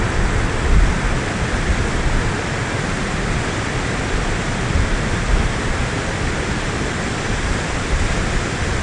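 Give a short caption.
Waterfall swollen with spring runoff cascading down a rock face.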